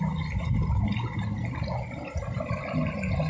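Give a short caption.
Shallow rocky stream rushing and burbling over stones in a steady wash of water noise, with gusts of wind over the microphone.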